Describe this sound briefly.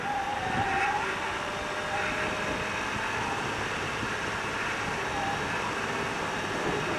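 Four-wheel drive driving on beach sand.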